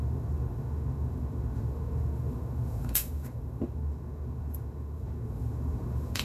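Steady low room rumble with a few sharp clicks and taps, the clearest about three seconds in, as small plastic acrylic paint bottles are handled and set down on a wooden table.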